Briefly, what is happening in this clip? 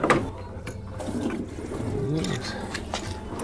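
Screwdriver prying the thermostat housing off a 5.7L Hemi engine.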